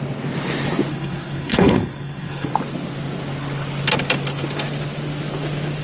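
A caught bass being landed and unhooked by hand. There is one loud short thump or splash about two seconds in, then a couple of light clicks a little after four seconds, over a steady low hum.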